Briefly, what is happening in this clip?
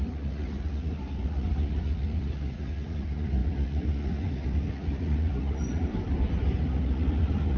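Diesel-electric locomotive engine running, a steady low rumble.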